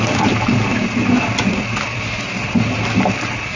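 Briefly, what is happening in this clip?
Thick rice porridge bubbling in a metal pot while a plastic spoon stirs it, giving soft irregular pops and light scrapes over a steady low hum.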